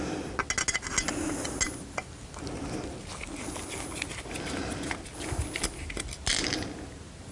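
Small metallic clicks and taps of screws and tools against a hard drive's aluminum frame as the spindle motor's screws are taken out and the motor is freed. There is a quick cluster of clicks about half a second in, a few single ticks over the next second and a half, and a couple more near the end.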